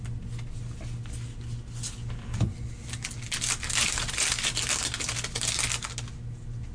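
Foil Pokémon booster pack crinkling as it is torn open, loudest about midway through, over a steady low hum.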